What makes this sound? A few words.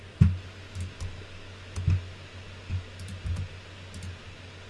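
keyboard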